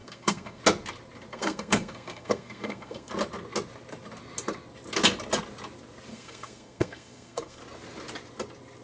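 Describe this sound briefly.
Scattered clicks and knocks of metal electrical parts being handled as an outlet cover plate is fitted to a metal box extender on an octagon junction box.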